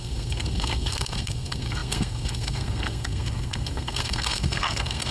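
Doll packaging being handled as hands free a doll from its box: scattered small clicks and rustles of cardboard and plastic, a couple of them louder about a second in, over a steady low hum.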